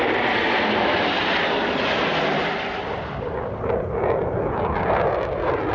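Jet engine roar from a formation flypast of Red Arrows BAE Hawks with fighter jets. The roar dips about three seconds in, and a rougher, crackly rumble follows.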